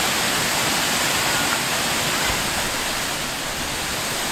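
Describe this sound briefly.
Waterfall rushing steadily.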